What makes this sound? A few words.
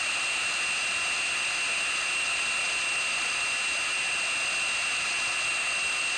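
heat gun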